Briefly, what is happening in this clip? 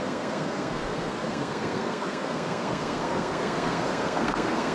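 Steady rushing of river water, with no distinct events.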